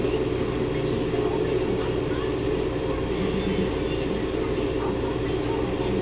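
Steady droning hum and hiss with several constant low tones and no change in level, like a fan or machine noise picked up by the microphone.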